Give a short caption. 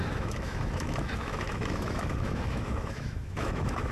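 Wind buffeting the microphone of a mountain bike rider moving at speed, over the rumble and rattle of the bike on a forest trail.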